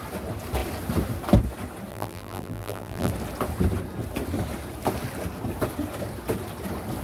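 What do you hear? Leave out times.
Pedal boat under way on a lake: water churning and slapping against the plastic hull, with irregular knocks.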